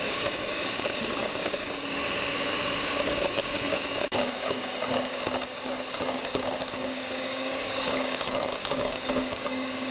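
Electric hand mixer running at a steady speed, its twin beaters whipping chilled whipping cream and milk as it thickens into whipped cream.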